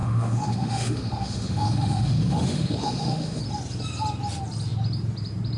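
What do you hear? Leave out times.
Birds calling.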